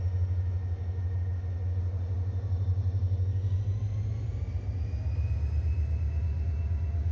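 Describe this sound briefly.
Diesel locomotive hauling the V-train tourist train past at low speed, its engine running with a heavy low drone.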